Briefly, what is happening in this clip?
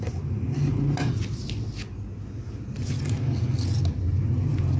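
Handling clicks and taps as a cable plug is fitted into the front port of a small 12 V to 230 V power inverter.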